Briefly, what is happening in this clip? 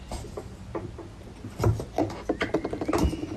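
Clicks and knocks of a plastic Mod Podge squeeze bottle and a metal polyurethane can being handled and set down on a hard floor.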